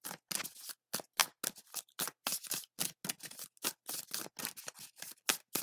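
A deck of tarot cards being shuffled by hand: a quick, even run of light card-on-card slaps, about five a second.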